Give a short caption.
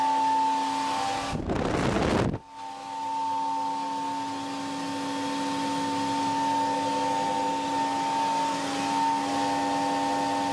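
Centrifugal blower's electric motor, run from a homemade rotary phase converter, spinning up slowly.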